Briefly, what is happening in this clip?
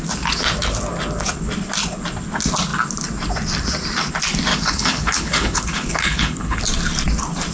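Close-miked chewing and mouth sounds of a person eating a mouthful of rice and curry by hand, with many short, sharp clicks throughout.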